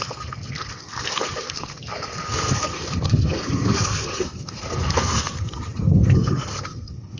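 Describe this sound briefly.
Sea water sloshing and splashing against the side of a small boat in choppy water, with gusts of wind rumbling on the microphone.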